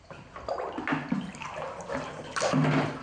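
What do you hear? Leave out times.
Water sloshing and splashing in a large papermaking vat, in repeated irregular surges.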